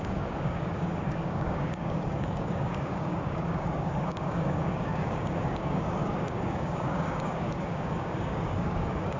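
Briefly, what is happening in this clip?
Jet airliner engines running at low power on the apron, heard as a steady drone with a hiss over it and no rise or fall.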